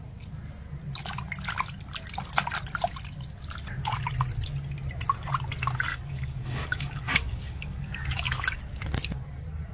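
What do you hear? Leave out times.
Skinned tongue-fish fillets being washed by hand in a bowl of water.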